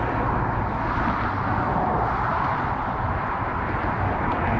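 Steady rush of road traffic crossing the bridge, with a low rumble underneath.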